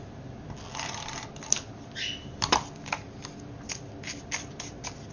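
Paper and small craft supplies being handled on a cutting mat: soft paper rustling with a scattered series of small clicks and taps.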